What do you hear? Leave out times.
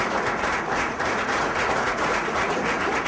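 Audience applauding.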